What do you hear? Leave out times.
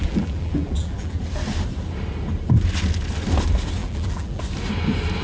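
Handling noise of a Canon EF70-200mm f/2.8L IS II USM lens being turned over in gloved hands: soft rubbing with a few dull bumps.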